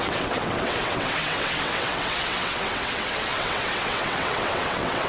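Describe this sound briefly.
Rotax DD2 kart's 125 cc two-stroke engine running at speed, its pitch rising and falling again and again as the driver accelerates and lifts. Heavy wind noise on the microphone.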